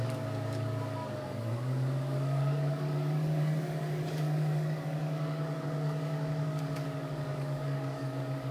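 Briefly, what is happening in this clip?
Bobcat E10 mini excavator's diesel engine and hydraulics running steadily while it digs.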